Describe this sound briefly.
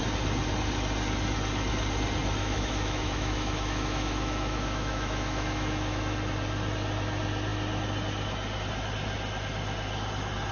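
Diesel engine of a Kubota DC-105X combine harvester running steadily under load.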